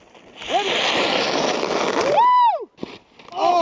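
Snowboard sliding and scraping over icy snow, a loud hiss that cuts off suddenly just before three seconds in, with a short shout over it. Laughter starts near the end.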